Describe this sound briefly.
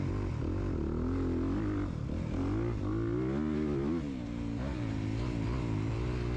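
Off-road motorcycle engine running hard and revving up and down over and over as the throttle is worked, with no let-up.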